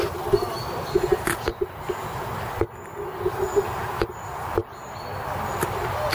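A few sharp wooden knocks, spread out about a second apart, as mouflons climbing up on a wooden-post fence strike it with their hooves.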